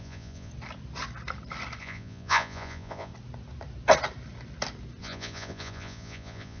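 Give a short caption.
A wooden match being taken from its box and struck on the box's striking strip: a few short, sharp scrapes.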